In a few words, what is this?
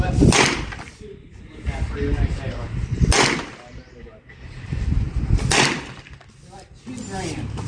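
rifle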